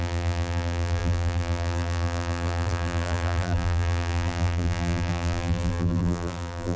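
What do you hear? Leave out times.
Caterpillar 320 Next Gen excavator's diesel engine idling with a steady low drone, heard from beneath the machine.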